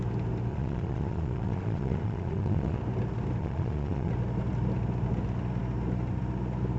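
Motorhome engine running at steady cruising speed, heard from inside the cab: an even low drone with road noise.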